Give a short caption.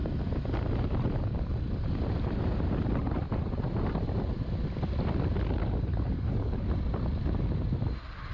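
Heavy wind buffeting on the microphone over motorcycle engine and tyre noise while riding at road speed.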